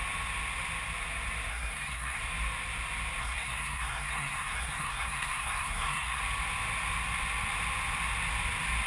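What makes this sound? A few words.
RC plane motor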